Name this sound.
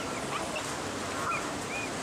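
swan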